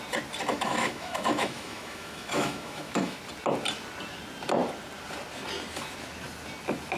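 Knife blade scraping and picking debris from the cut edges and corners of a floor opening: short rasps for the first couple of seconds, then several sharp taps, the loudest about five seconds in, and a few small clicks near the end.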